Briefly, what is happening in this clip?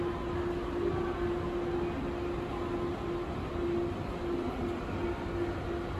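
Railway station ambience: a continuous train rumble under a steady low hum.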